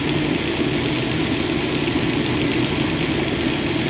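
Antique General Electric belt-drive refrigerator running on a test start: the electric motor drives the open compressor by belt, with the condenser fan turning, giving a steady mechanical hum.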